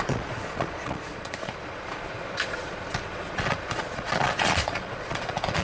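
Plastic bottom case of a Toshiba Satellite C55 laptop being pressed onto the chassis by hand, its clips snapping into place in a series of irregular clicks and taps, most of them about four to five seconds in.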